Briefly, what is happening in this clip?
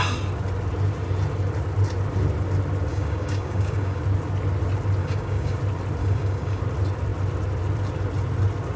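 Water running steadily, as from a tap, with a low hum beneath it; it starts and cuts off suddenly.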